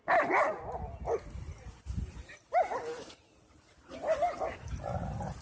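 Dogs wrestling roughly, with short yips, whimpers and barks in bursts, loudest just after the start and again about three seconds in.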